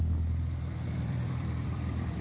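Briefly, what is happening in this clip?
1964 MG Midget's BMC A-series four-cylinder engine idling steadily.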